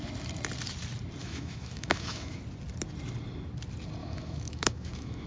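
A pokeweed being pulled up by hand from garden soil: faint tearing of roots and rustling of dry leaf litter, with a few sharp snaps scattered through.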